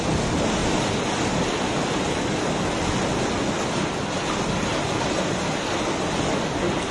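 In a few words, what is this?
wind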